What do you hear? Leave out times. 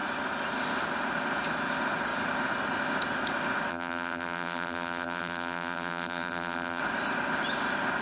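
Steady engine-like drone with several held tones, from an RC model work boat.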